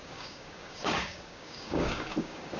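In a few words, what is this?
knocks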